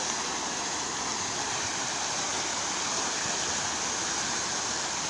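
Muddy floodwater running fast past the bank, a steady even rush of water.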